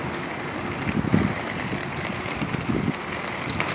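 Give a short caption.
Steady downtown street noise from traffic, picked up on a phone's microphone while walking.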